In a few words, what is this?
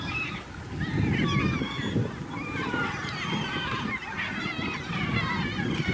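gull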